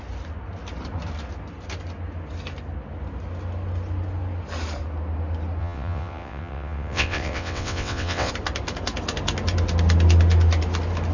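A tarot deck being shuffled: a rapid run of fine clicks starting about seven seconds in, over a low steady rumble that swells near the end.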